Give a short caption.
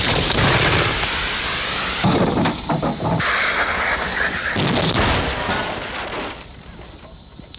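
Rocket motor firing: a loud rushing roar that changes abruptly several times.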